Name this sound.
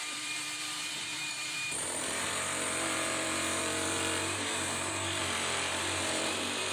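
demolition hammer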